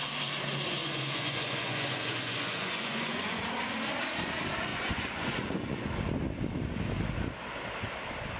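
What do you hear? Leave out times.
Fokker 50 twin-turboprop airliner on approach and passing close by to land.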